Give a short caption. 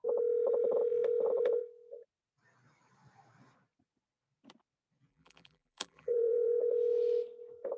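Telephone ringback tone.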